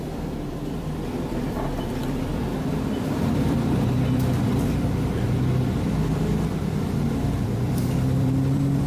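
Enviro400 double-decker bus engine heard from inside the lower deck as the bus drives along, its hum growing louder about three and a half seconds in, with a few light rattles from the interior.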